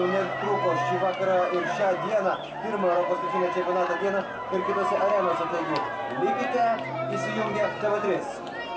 Lithuania, Utena, basketball on the big sreen
the firs lithuanian religion: basketball. European championship 2011: Lithuania - UK. This was shown on the big screen, outside. The closing minutes of the game.